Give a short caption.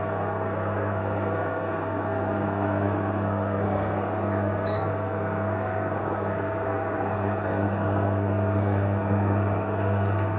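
Ailipu ALP-12 induction hob's touch keys beeping as they are pressed.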